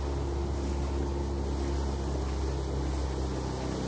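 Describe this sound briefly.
Motorboat engine running steadily at even speed, a low hum with water and wind noise over it.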